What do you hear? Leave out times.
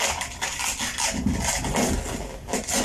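Latex balloons, a twisted 260 pencil balloon and a round chrome balloon, being worked by hand and tied together: irregular squeaks, rubs and crackles of rubber on rubber.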